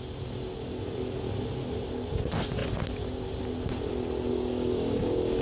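A low, steady droning hum of several tones that grows gradually louder, the kind of unexplained hum reported as an 'apocalyptic sound' from the night sky. A few sharp clicks come between about two and a half and four seconds in.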